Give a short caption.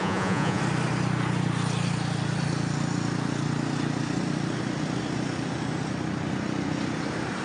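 Steady road traffic noise, passing vehicles' engines swelling and fading in a continuous hum.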